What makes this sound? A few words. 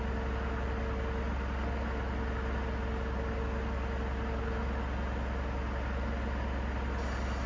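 power tool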